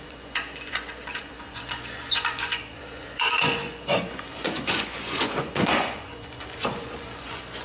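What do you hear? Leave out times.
Ratchet clicking and metal tool clinks as a socket ratchet, levered with a length of pipe, works loose the bolts of the exhaust manifold heat shield, which can be hard to break free. Scattered ticks throughout.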